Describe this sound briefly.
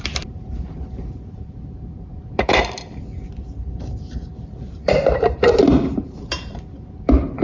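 Kitchen dishes and utensils being handled: scattered clinks, knocks and scrapes.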